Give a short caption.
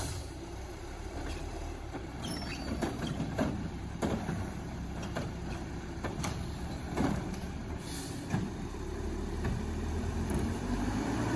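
Mack LE front-loader garbage truck's diesel engine running.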